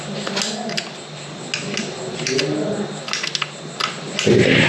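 Scattered sharp metal clicks and taps as hands work a brush cutter's shaft tube into its metal engine housing, with a louder rubbing scrape near the end.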